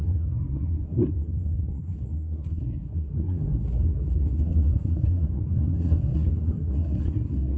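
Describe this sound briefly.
A car being driven, heard from inside the cabin: a steady low rumble of engine and road, with the engine note slowly rising and falling as the car speeds up and slows.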